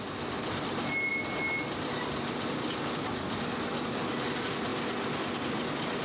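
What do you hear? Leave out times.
Tractor engine running steadily under load while pulling a New Holland round baler, with the baler's pickup and bale chamber working through windrowed hay.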